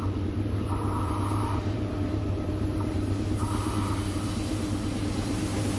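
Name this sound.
diesel locomotive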